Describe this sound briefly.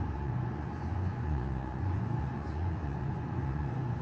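A steady low mechanical rumble, like an engine or machine running in the background, with no sharp events.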